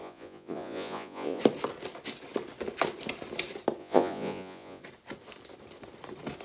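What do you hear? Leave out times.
Cardboard shipping box being torn open by hand: irregular crackling, ripping and scraping of the cardboard.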